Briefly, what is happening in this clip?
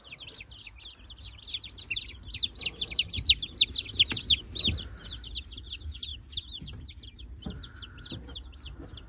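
A brood of day-old chicks peeping continuously.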